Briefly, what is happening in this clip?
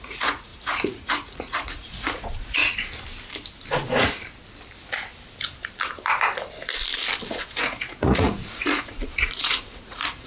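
Close-up chewing and biting of a crispy chicken burger topped with Doritos tortilla chips, with many irregular sharp crunches.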